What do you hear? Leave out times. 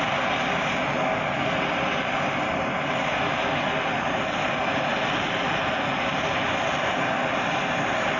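Handheld gas torch flame hissing steadily and loudly while heating an aluminum piece for brazing with a flux-cored aluminum welding rod.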